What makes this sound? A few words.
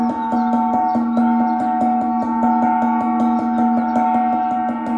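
gong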